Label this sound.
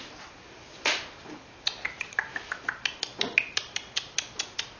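clicking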